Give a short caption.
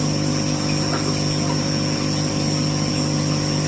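Aquarium filter pump running: a steady electrical hum with water trickling, and a steady high-pitched whine.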